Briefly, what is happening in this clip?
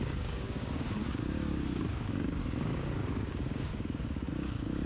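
Dirt bike engine running under load on tight trail riding.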